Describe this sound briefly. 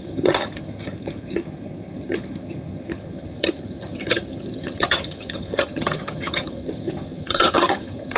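Hard chunks of grey-white clay stone (battergray nakumat) being bitten and chewed.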